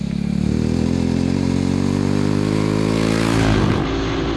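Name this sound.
motorcycle engine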